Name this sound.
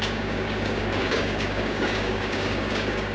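machinery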